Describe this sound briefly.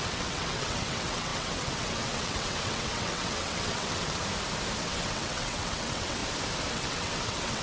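Waterfall pouring into its plunge pool: a steady, even rush of falling water.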